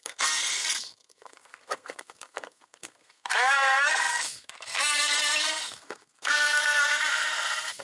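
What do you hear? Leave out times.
Squealing metal from the car's stuck seat mounting hardware as it is worked loose: five drawn-out squeaks, each wavering in pitch.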